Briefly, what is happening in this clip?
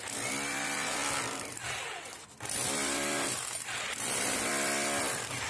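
A 26 mm rotary hammer drill with a flat chisel bit hammering a channel into a brick wall. Its motor whines under the rapid hammer blows, and it stops briefly a few times before starting again.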